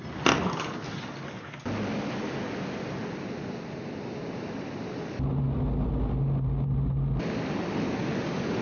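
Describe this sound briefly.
Electric hovercraft's four brushless motors spinning 3D-printed compression propellers: a steady rushing drone of driven air with a faint hum.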